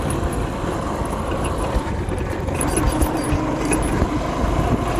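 Motorcycle riding along a dirt road: its engine runs steadily under a constant rush of noise, with small rattling clicks throughout.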